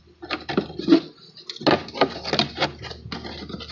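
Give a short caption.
Plastic cabin air filter cover of a 2009 Hyundai Santa Fe being pushed back into its housing behind the glove box: a string of plastic clicks and knocks.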